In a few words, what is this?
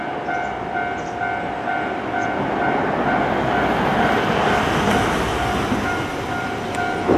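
level crossing bell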